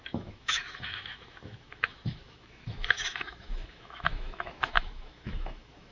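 A tabby cat playing on a rug, its claws scratching and scraping at the carpet, with irregular small clicks, rustles and a few soft low thumps.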